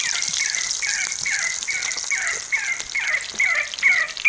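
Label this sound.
animal call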